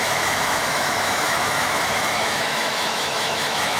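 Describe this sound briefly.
Handheld hair dryer running steadily, a loud even rush of air with a thin whine over it, blown across a wet watercolour painting to dry the paint.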